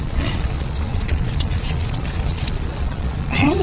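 Steady low rumble of a car idling, heard from inside the cabin, with scattered light clicks and rustles.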